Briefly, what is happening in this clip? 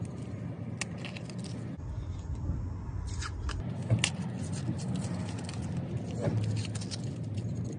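Handling noise of a metal motorcycle muffler end cap worked by hand: scattered small clicks, taps and scrapes of metal parts, over a steady low background hum.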